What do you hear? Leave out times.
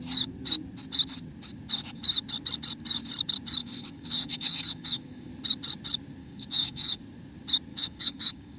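Chickadees inside a nest box making quick, high-pitched scratchy sounds that come in rapid, irregular runs with short pauses between them.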